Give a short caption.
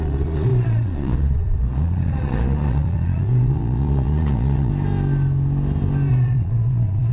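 A 3rd-gen Toyota 4Runner's engine running loud, revs rising and falling as it crawls over rocks, with scattered knocks and clatter from the rig.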